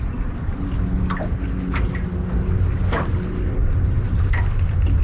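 Wind rumbling on the microphone out on an open lake, with water lapping against a boat hull and a few faint splashes.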